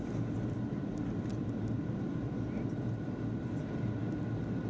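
Steady in-cabin noise of a Boeing 737-800 in flight: the CFM56 engines and the airflow over the fuselage make a loud, even rush, with a thin steady whine above it.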